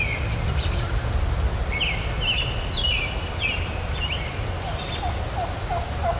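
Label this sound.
wild turkey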